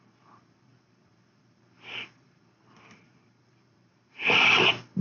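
A man sneezing into his hand: a few faint breaths, then one loud sneeze about four seconds in, followed by a short low thump and a second, weaker burst near the end.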